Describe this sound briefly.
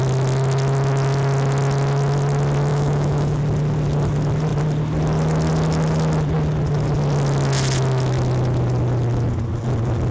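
Legend race car's Yamaha four-cylinder motorcycle engine running hard under racing load, its pitch easing off and climbing back several times as it lifts for the corners and pulls down the straights.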